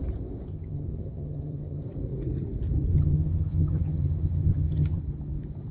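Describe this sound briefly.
Crickets chirping steadily in the background over a low outdoor rumble.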